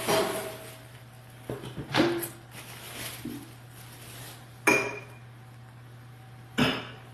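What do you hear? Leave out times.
Metal pots and pans clanking and knocking together in a series of separate sharp strikes, some with a brief metallic ring, over a steady low hum.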